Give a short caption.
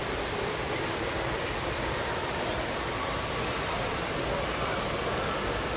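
Steady rushing of falling water from an artificial waterfall.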